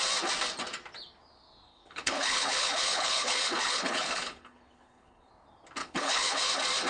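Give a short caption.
Freshly rebuilt Fiat 500 F 499cc air-cooled two-cylinder engine being started for the first time: several short bursts of starter cranking with pauses between them while fuel comes through to the carburettor.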